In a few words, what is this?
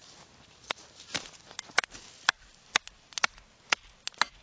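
hand saw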